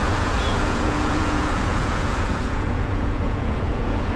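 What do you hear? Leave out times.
A truck running at highway speed, with steady engine and road noise.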